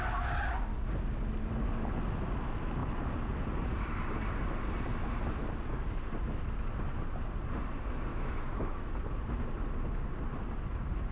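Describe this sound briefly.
BMW M140i's turbocharged 3.0-litre straight-six pulling hard, with heavy road and tyre noise heard inside the cabin.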